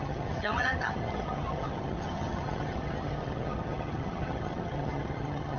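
Steady low rumble of a busy indoor bus-terminal concourse, with a man saying one short word about half a second in.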